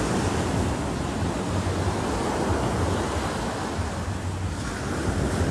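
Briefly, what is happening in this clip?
Small ocean waves breaking and washing up a sandy beach.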